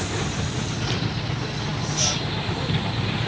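Vehicle engine running steadily with road noise, heard from on board while driving.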